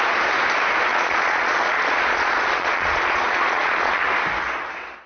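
Senators applauding in the chamber, a steady clapping that fades and then cuts off abruptly near the end.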